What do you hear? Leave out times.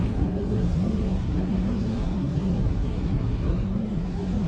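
Jet ski engine running steadily at cruising speed, a constant drone with a low rumble of wind on the microphone.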